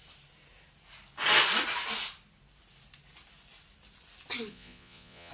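A woman's brief coughing fit about one and a half seconds in: a harsh burst of three quick coughs lasting under a second, from an illness she is not yet fully over.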